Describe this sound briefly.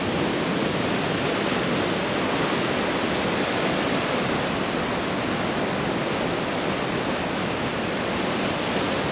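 Ocean surf washing onto the beach.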